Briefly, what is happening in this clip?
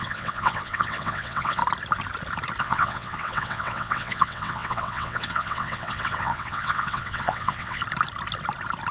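Shallow, rocky creek trickling steadily as its water runs over stones and a log.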